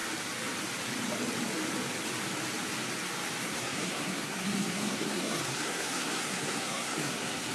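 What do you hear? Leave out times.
Steady rush of running water in the beaver pool, an even hiss with no breaks.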